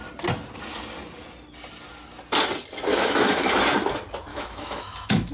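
Disposable aluminium foil roasting pan being handled on an oven rack: knocks as it is set down, then a stretch of rustling, scraping noise as it slides. A sharp knock comes near the end.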